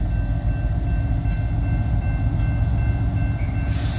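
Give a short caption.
A diesel freight train passing close by, led by a Norfolk Southern SD70ACe and a BNSF ES44C4.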